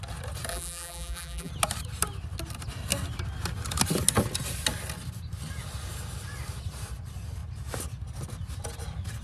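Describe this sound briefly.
Hands working on a homemade trap of plastic board, cardboard, bottles and string: scattered light clicks and rustles.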